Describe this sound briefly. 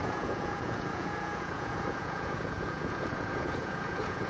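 Motor vehicle driving across a steel truss bridge's road deck.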